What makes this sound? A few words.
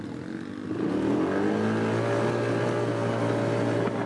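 ATV engine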